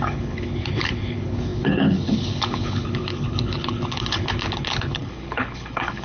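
Water poured from a Hydro Flask steel bottle into a glass tumbler, with a thump about one and a half seconds in. Then a stick packet of drink-mix powder is tapped and crinkled over the glass in a run of quick clicks, and the drink is stirred.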